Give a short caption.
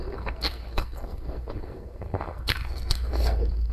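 Close-miked chewing and crunching of a mouthful of rice with preserved mustard greens and braised pork belly, with mouth clicks throughout.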